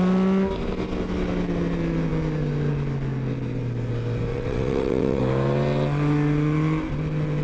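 Sport motorcycle engine under way, its note falling about half a second in as the throttle eases, then climbing again in steps in the second half, with wind rush underneath.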